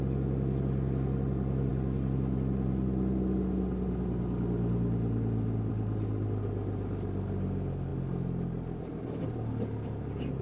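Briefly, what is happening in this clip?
Caterpillar diesel of a 1984 Peterbilt 362 cabover running through straight stacks.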